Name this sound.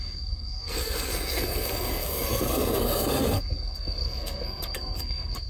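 slurping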